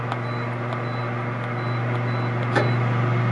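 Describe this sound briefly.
Electric fireplace running, its heater fan giving a steady hum.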